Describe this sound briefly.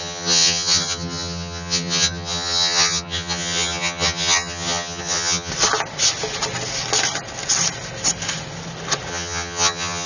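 Sheet of origami paper rustling and crackling as fingers fold it and rub down creases, in irregular small crackles with a few sharper snaps now and then.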